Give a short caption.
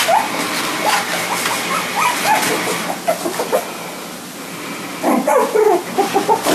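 Five-week-old Chinese Crested puppies whimpering and squeaking in short, scattered cries as they play and nurse.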